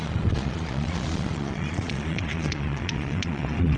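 Wind buffeting a phone microphone as a steady low rumble, with faint voices of a crowd in the background and a few light ticks.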